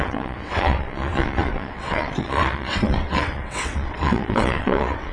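Cardboard boxes being handled: irregular rustling, scraping and light knocks of cardboard.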